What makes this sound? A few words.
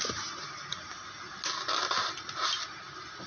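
knife cutting styrofoam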